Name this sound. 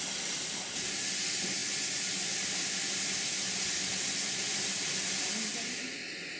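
steam locomotive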